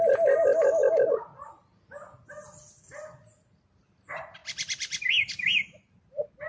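White-eared brown dove call: a fast, even series of low hooting notes, about five a second, that stops about one and a half seconds in. A burst of higher chirping follows about four and a half seconds in, and the low hooting series starts again near the end.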